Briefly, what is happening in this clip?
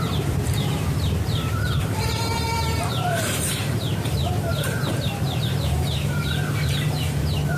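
Birds chirping and calling over and over, over a steady low hum, with a few short knocks.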